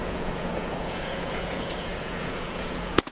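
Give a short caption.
GO Transit bilevel commuter train passing close below, its wheels rumbling and clicking over the rail joints.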